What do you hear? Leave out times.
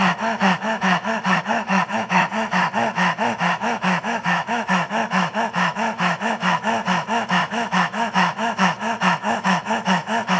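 A man panting rapidly through his open mouth with his tongue stuck out (Dog Breath pranayama).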